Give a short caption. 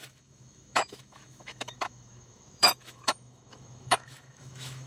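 Metal tensioner parts (bolts, nuts, washers, spacers) being set down one at a time on a hard plastic tumbler lid, each a sharp click or clink, about a dozen spread unevenly through. Under them runs a steady high insect trill, crickets.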